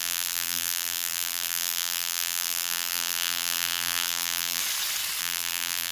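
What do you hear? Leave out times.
Bacon sizzling in a small camping frying pan over an alcohol stove, with occasional light clicks of metal tongs turning the strips.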